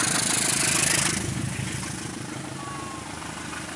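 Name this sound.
train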